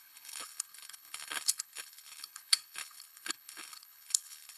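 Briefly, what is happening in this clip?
Light, irregular metallic clicks of a hook pick working the pin stacks of a 6-pin Ilco KIK lock cylinder under tension.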